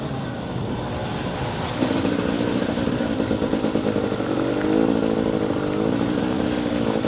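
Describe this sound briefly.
Dirt bike engine heard from on the bike, revving up and down with the throttle as it is ridden.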